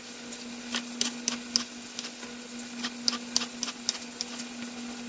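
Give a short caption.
Kitchen knife slicing baby portobello mushrooms on a cutting board.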